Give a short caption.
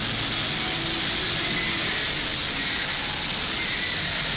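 Steady, even hiss, strongest in the upper range.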